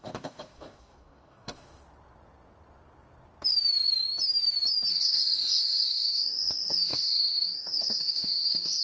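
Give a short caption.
Evolution Northern Lights 56-shot firework candle, Silver Mine version: a rapid, irregular string of pops and bangs as the mines fire.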